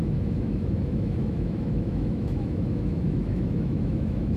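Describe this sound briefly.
Steady low roar inside an Airbus A320-family airliner cabin during descent to land: engine and airflow noise heard from a window seat over the wing, with a faint steady hum above it.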